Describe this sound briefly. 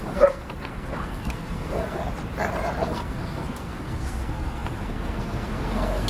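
Dogs playing rough.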